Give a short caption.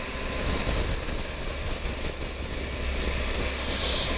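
Steady wind rushing over a helmet-mounted camera's microphone while riding a Triumph Tiger 1200 motorcycle on a wet road, with its engine and tyre noise underneath.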